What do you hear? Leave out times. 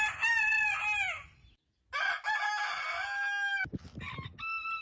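Roosters crowing, one after another: about a dozen cock-a-doodle-doo crows from different birds.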